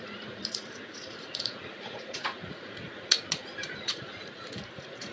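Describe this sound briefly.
Quail eggs being cracked open over a small bowl: irregular small, sharp clicks and crackles of the thin shells being broken and picked apart, over a steady background hiss.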